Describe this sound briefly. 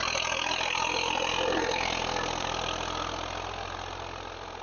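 Swaraj 855 FE tractor's naturally aspirated diesel engine running steadily under load while pulling a thirteen-tine cultivator.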